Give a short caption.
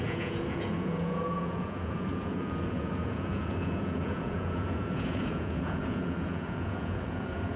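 Amsterdam tram running.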